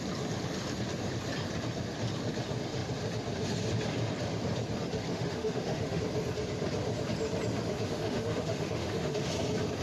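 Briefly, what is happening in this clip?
Geared Shay steam locomotives moving slowly along the track, with steam hissing and the wheels running over the rails, and a few sharp clanks along the way.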